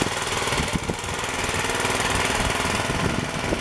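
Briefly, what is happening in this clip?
The small engine of a homemade minitractor running steadily.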